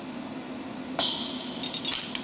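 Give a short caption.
Orion PA230 micro pulse arc welder firing as fill wire is welded into a hole in a mold die insert.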